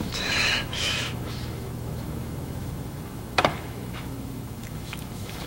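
A person eating with a fork: a few breathy sounds near the start, then a single sharp clink of the fork on the plate about three and a half seconds in, with faint mouth clicks near the end.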